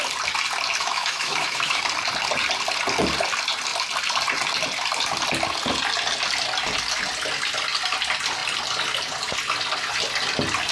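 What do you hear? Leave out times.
Tap water running steadily into a bathtub, with a few light knocks and splashes from a young raccoon playing in the water.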